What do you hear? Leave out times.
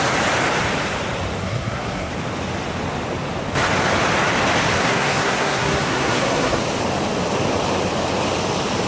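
Sea waves breaking and washing up the beach.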